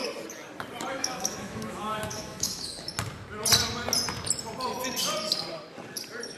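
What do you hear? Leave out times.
Basketball game in a gymnasium: a ball bouncing on the hardwood floor as it is dribbled and passed, with players' footfalls and shouts on court.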